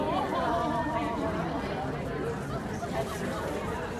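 Indistinct chatter of several people talking at once, voices overlapping with no single clear speaker.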